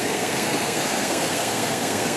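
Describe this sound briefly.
Mountain stream cascading over boulders: a steady, unbroken rush of water.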